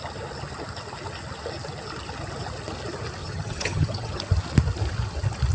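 River water flowing, faint and steady, with small trickles and splashes as a man wades and works a net in chest-deep water. A few brief sharp splashes about three and a half and five and a half seconds in, and some low bumps near the end.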